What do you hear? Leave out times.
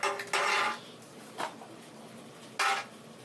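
Small toys knocking and clinking against a metal tin box as a child handles the tin and puts toys into it: scattered clanks in short clusters with quiet gaps between.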